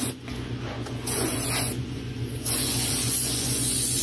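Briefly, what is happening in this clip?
Airbrush spraying paint in repeated on-off bursts: a high hiss that starts and stops as the trigger is worked, with short pauses between passes. A steady low hum runs underneath.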